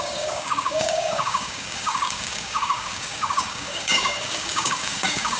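A bird calling over and over in short, rough notes, with a few sharp clicks of a metal spatula against an iron kadai.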